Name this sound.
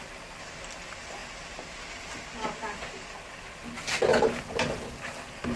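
spoon stirring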